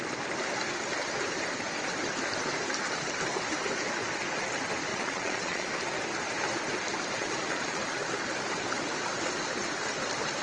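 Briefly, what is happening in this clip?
Flowing stream water rushing steadily and evenly.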